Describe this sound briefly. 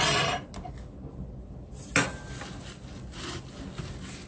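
Rustling and rubbing of rose stems and leaves as the bouquet is pushed into place in a glass vase.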